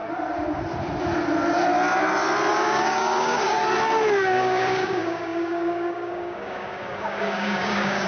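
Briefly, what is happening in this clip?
Race car engine at full throttle on a hill climb: a Citroën Xsara rally car pulls hard, its pitch climbing and dropping back at upshifts. After a sudden break, a Renault Clio race car accelerates.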